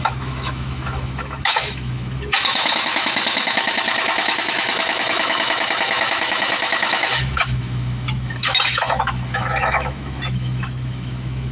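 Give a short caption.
Hydraulic rock hammer on a Bobcat 331 mini excavator breaking a concrete slab.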